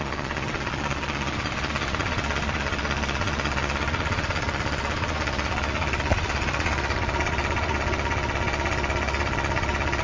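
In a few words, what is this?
tractor engine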